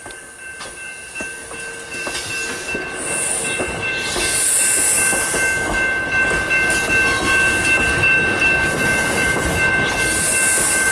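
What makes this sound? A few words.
train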